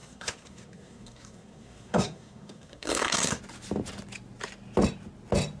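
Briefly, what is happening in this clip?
A deck of playing cards being shuffled.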